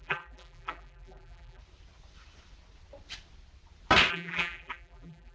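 Billiard balls clacking on a pool table: a few separate sharp clicks, then a louder clatter about four seconds in, and one last click near the end.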